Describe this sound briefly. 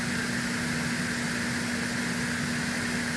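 Steady machine hum: a constant low tone over an even hiss, with no change or events.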